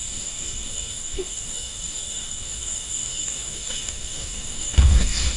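Night insect chorus of crickets, a steady high-pitched trilling. A loud low rumble comes in near the end.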